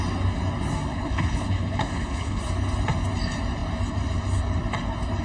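About five sharp clicks at irregular spacing: chess pieces set down and chess clock buttons pressed in a fast blitz game, over a steady low rumble of hall noise.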